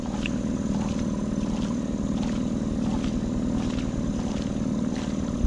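Small boat engine running at a steady speed as the boat cruises along the river, a constant even drone.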